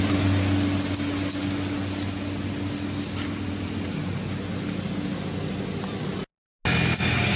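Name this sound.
vehicle engine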